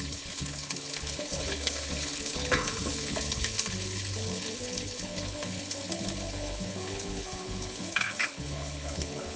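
Minced garlic sizzling in hot oil in a stainless steel pot, stirred with a wooden spatula, with a few sharp scrapes and clicks of the spatula against the pot, the clearest about two and a half seconds in and near the end.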